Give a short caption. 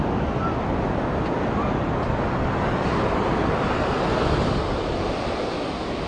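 Surf washing onto a sandy beach, with wind buffeting the microphone.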